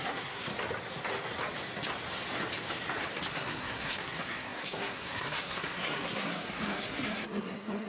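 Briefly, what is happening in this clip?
Steam locomotives moving slowly past close by, with steam hissing and wheels clicking and clanking over the rails.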